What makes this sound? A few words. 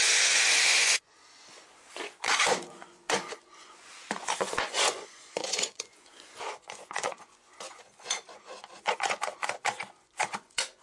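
angle grinder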